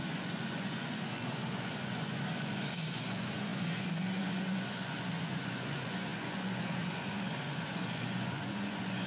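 A steady low mechanical hum over a constant background hiss, with a brief louder hiss about two and a half seconds in.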